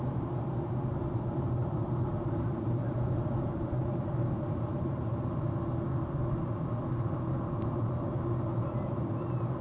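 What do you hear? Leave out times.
Steady low rumble with a hiss above it, unchanging throughout; no bird calls stand out.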